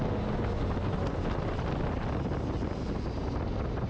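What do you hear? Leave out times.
Benelli TRK 502's parallel-twin engine through its stock exhaust, running at road speed as heard onboard, with wind noise on the microphone.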